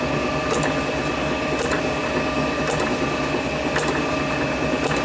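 Steady machine hum with a faint, regular tick about once a second.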